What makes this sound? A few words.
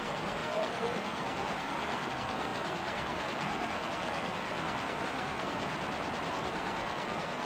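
creek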